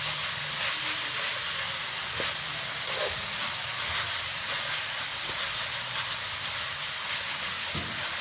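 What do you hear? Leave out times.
Chicken and shredded lemongrass sizzling in hot oil in a stainless steel wok as they are stir-fried, with a metal spatula scraping and clicking against the pan now and then.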